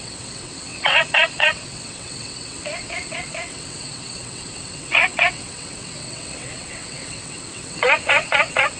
桃米巷, 桃米里, Puli Township - Frogs chirping
Sound of insects, Frogs chirping
Zoom H2n MS+XY
Puli Township, 桃米巷9-3號